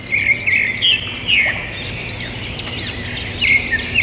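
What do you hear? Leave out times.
Birdsong ambience.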